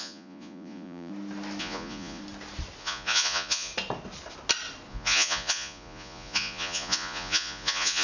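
MIG welding arc crackling and hissing for about a second, with a steady electrical hum from the welder running on until about two seconds in. Then irregular metallic clinks and knocks as the welded steel bracket is handled and fitted against the frame.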